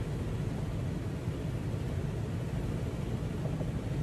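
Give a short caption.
Steady engine and air noise heard inside an aircraft cabin in flight: a constant low rumble with no change.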